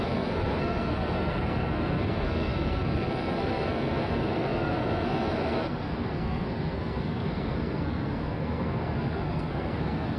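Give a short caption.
Steady roar of aircraft noise across a military flight line, with a faint high whine running through it.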